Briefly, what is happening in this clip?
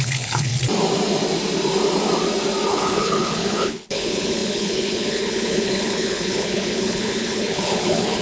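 Tap water running into a stainless steel sink and splashing over a charger face plate as it is rinsed.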